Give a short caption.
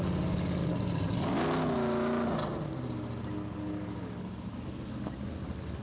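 Race and sports car engines running and revving as the cars drive past one after another, the pitch rising and falling several times.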